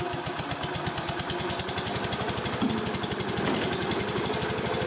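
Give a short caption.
Kohler 16 HP engine in a Bobcat 610 skid steer running steadily.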